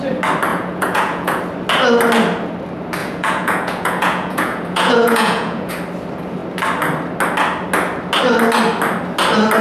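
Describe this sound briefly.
Table tennis balls being struck in multi-ball forehand practice.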